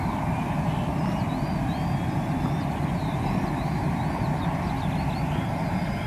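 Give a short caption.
Eurofighter Typhoon's EJ200 turbofan engine starting up: a steady rushing noise.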